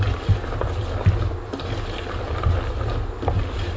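A wooden spoon stirring hazelnuts and almonds through hot sugar syrup in a stainless steel saucepan: irregular clicks, knocks and scrapes of nuts and spoon against the pan over a faint sizzle. A low steady hum runs underneath.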